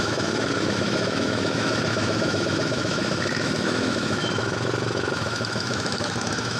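Several small underbone motorcycle engines idling together, a steady, fast-pulsing run. About five seconds in the lower part of the engine sound drops off, and a higher engine note comes up near the end.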